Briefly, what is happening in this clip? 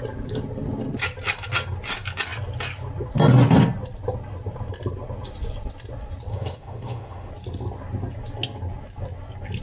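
Tap water running into a stainless steel sink while hands rub and scrub out the inside of a gutted sea bass, with irregular small clicks and a few loud knocks.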